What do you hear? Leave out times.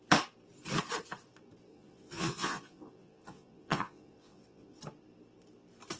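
Large kitchen knife dicing an onion on a cutting board.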